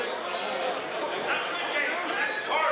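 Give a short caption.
Indistinct voices of players and spectators echoing in a gymnasium, with a basketball bouncing on the hardwood floor now and then as sharp knocks.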